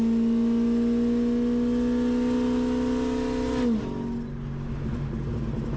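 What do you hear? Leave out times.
Straight-piped C6 Corvette V8 with long-tube headers, loud throughout.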